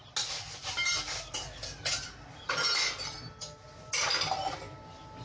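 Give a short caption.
Metal pots and utensils clattering and scraping against one another as they are scrubbed by hand, in irregular knocks and clinks.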